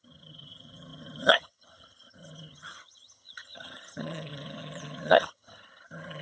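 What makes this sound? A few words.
dog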